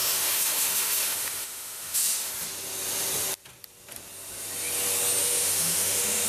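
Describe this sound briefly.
Biesse Rover 27 CNC machining center running: a steady machine hum with a rushing air noise.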